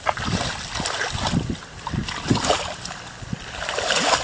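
Hands and feet splashing and sloshing in shallow muddy water, in irregular splashes, as fish are groped for by hand in a drained paddy.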